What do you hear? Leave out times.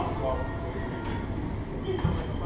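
Racquetball rally in an enclosed court.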